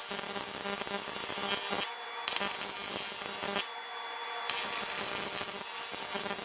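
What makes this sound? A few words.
TIG welder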